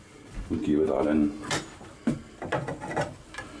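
A few sharp clinks and knocks of kitchenware, a plate being fetched and a metal blade touching a nonstick frying pan, over a faint sizzle of quail skin frying in fat.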